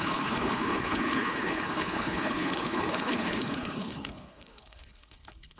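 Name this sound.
charcoal lighter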